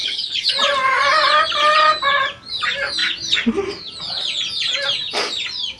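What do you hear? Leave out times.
A flock of young chickens peeping and clucking without pause: many short, high, falling chirps.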